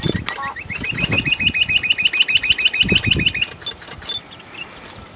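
Rock bush-quail calling: a rapid run of short, upward-flicking piping notes, about eight a second, starting about half a second in and lasting about three seconds. Low rumbling sits underneath near the start and again near the end of the run.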